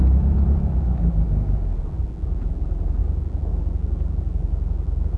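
Low, steady rumble of a VW Thing's air-cooled flat-four engine and drivetrain as it drives slowly, with a single clunk just after the start.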